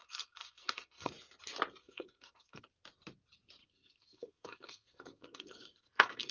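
Folded paper boat being handled: an irregular string of short paper crinkles and rustles, with the loudest rustle about six seconds in as the boat is pressed down onto a book.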